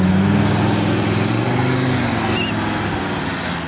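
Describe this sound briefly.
Off-road 4x4's engine revving as it drives through a flooded mud hole.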